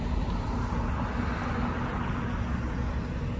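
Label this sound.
road traffic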